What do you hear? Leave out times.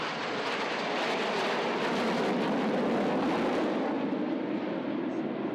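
Formation of Black Eagles KAI T-50B jet trainers, each with a single F404 turbofan, passing overhead.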